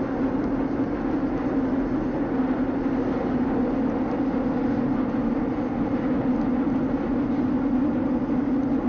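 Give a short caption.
Seoul Metro Line 5 subway train running between stations, heard from inside the car as a loud, steady rumble with a low hum.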